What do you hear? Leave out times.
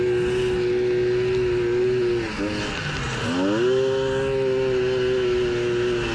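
Two-stroke racing snowmobile engine heard from onboard, held at high revs with brief dips and climbs back up as the throttle is eased and reapplied.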